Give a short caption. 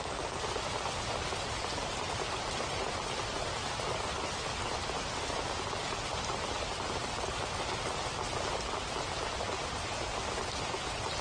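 Steady rain falling: an even hiss of many small drops that does not change.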